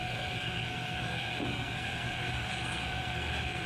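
Steady room background hum and hiss, with a faint constant tone and no distinct event.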